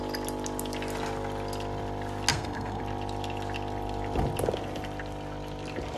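Melitta CI Touch bean-to-cup coffee machine brewing: its pump hums steadily while coffee streams from the two spouts into the drip tray, with a single sharp click about two seconds in.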